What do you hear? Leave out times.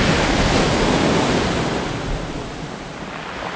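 Sea waves breaking and washing up the beach.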